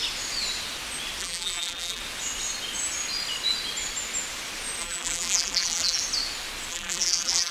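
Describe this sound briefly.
Birds chirping and trilling: many short high-pitched calls in quick succession, over a faint steady hiss.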